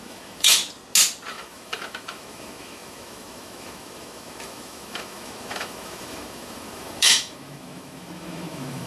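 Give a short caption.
Five sharp clicks from the switches of a Gaggia Classic espresso machine being cycled to get its pump to kick on and fill the empty boiler.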